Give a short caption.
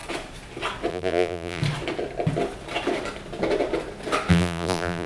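Cardboard rustling, scraping and tapping as a small cardboard box is turned over and pried open by hand, with short low hums mixed in.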